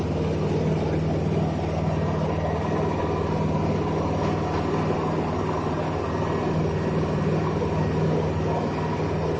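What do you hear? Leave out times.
A boat's engine running steadily under way, with water rushing in the wake and wind on the microphone.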